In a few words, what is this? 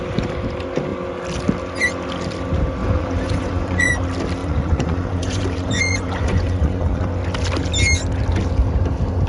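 oarlock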